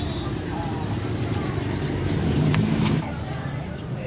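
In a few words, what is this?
car horn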